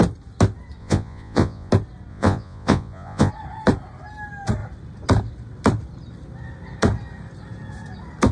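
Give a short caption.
Meat cleaver chopping roast pork on a plastic cutting board.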